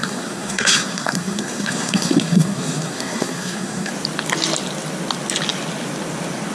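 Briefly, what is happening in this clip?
Glittery homemade slime being squished and stretched by hand: scattered sticky clicks and wet squelches.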